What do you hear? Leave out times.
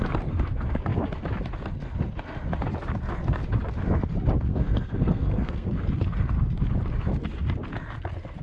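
Mountain bike on a dry dirt and rock downhill trail, heard from a helmet camera.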